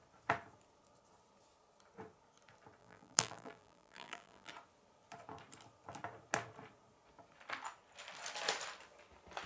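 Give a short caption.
Plastic K'nex rods and connectors being handled and snapped together: irregular clicks and short bursts of clattering.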